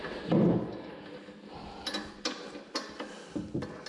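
Metal parts of an eXmark Ultravac leaf-collection attachment knocking and clicking against the mower deck as it is worked into line and pinned in place. A heavier thud comes about half a second in, followed by several sharp clicks.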